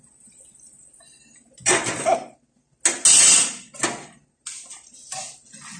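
A metal frying pan and utensils clattering and scraping on a gas stove's grate in a run of sudden knocks and scrapes, the loudest a little past the middle, over the faint sizzle of dough deep-frying in oil.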